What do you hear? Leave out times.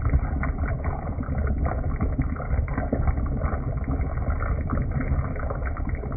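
Coconut milk stew with mahi mahi simmering in a pot: small bubbles popping irregularly over a low steady rumble.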